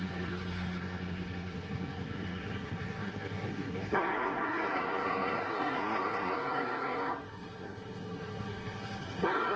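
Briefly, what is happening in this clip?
Two EMD F-unit diesel locomotives approaching with a steady engine rumble.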